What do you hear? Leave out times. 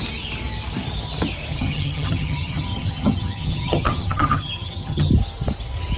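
Small birds chirping steadily.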